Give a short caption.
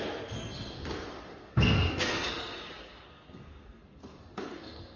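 Squash rally.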